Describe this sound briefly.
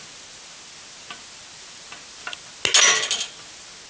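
Plastic link-belt links clicking as they are twisted apart with needle-nose pliers on a steel table: a few light, scattered clicks.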